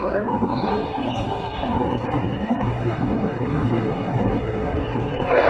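Steady running noise of an electric commuter train standing at the platform.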